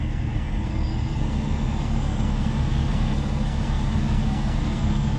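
Parked fire truck's engine idling steadily, a low hum that grows a little louder about one and a half seconds in.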